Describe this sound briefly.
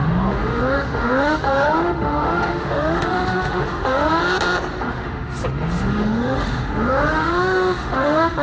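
A car engine revved hard over and over.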